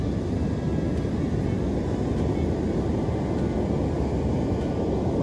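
Heavy surf breaking and washing up a sand beach: a steady rush that swells a little near the end.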